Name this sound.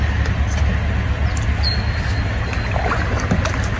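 bird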